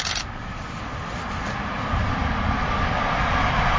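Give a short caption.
DR class 211 electric locomotive with three coaches running past, its rolling and running noise growing steadily louder as it approaches.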